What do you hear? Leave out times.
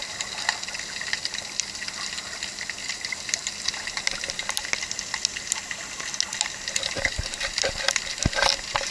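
Underwater crackle of snapping shrimp on a shallow reef: a dense scatter of sharp clicks and snaps over a soft hiss, with a faint steady low hum underneath.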